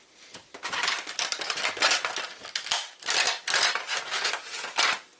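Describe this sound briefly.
Handling of a plastic desktop model airplane and its packaging: scattered clicks and taps of plastic on plastic and on the desk.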